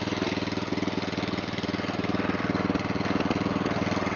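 The engine of a PATRIOT Ural walk-behind tractor running steadily at an even speed. The engine is warm and runs without the choke.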